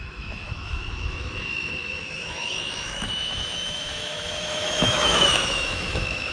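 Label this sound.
RC car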